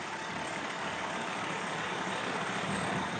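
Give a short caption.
Fire engines rolling past with their diesel engines running.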